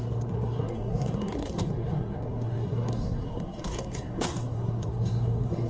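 Plastic packaging of bagged vegetables crinkling and rustling as it is handled, over the steady electrical hum of a shop's refrigerated display cabinets. One sharp knock comes about four and a half seconds in.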